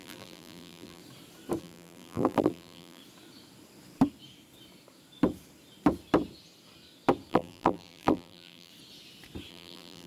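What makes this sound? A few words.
wood chopping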